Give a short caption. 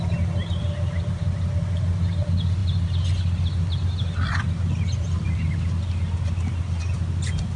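Small birds chirping now and then over a steady low hum, with scattered faint clicks that may be a horse's hooves on sand.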